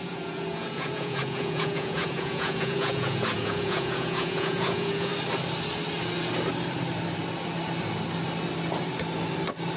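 A steady machine hum under repeated scraping and rubbing of a tool on wood, with a sharp click about nine seconds in.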